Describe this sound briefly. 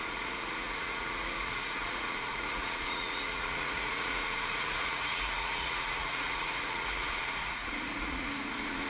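Kawasaki KX500 single-cylinder two-stroke dirt bike engine running under way on a gravel trail, heard from a helmet-mounted camera over a steady rush of wind and road noise.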